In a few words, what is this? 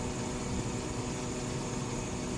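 truck engine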